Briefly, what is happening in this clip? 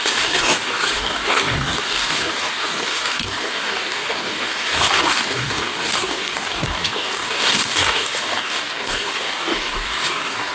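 Dog splashing and pawing in a muddy woodland puddle and tugging at sticks, giving repeated short sharp splashes and cracks over a steady trickle of running water.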